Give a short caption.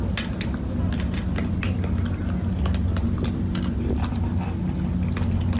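Several cats eating dry kibble from a metal tray: scattered crunching and sharp clicks of kibble against the metal.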